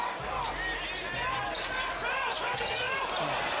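Basketball court game sound: short sneaker squeaks on the hardwood and a few ball bounces, over a steady arena crowd rumble.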